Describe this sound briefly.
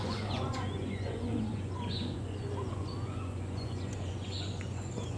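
Several birds chirping and calling: short whistled notes and quick rising and falling glides, scattered throughout, over a steady low hum.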